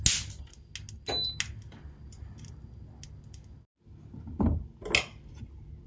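Scattered light clicks and rustles of a plastic-wrapped food package being handled, then two knocks about four and a half seconds in as food is set on a plastic cutting board.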